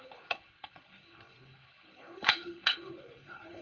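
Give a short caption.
Sharp metallic clicks and taps of a screwdriver and parts against a CVT transmission's case, about five in all.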